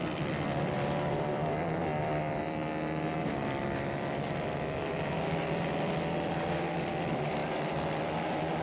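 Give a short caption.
Several small 150 cc racing kart engines running around a dirt track, a continuous buzzing whose pitches rise and fall as the karts accelerate and lift off for the corners.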